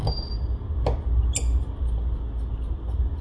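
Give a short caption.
Scattered small clicks and light taps as a precision screwdriver and small parts are handled on a smartphone's metal frame during reassembly, over a low steady rumble.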